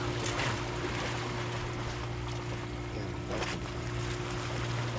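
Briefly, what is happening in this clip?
Steady drone of a passing fishing boat's engine over sea water washing against rocks.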